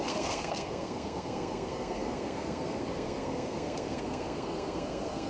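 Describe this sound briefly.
Steady rushing of shallow river current over stones.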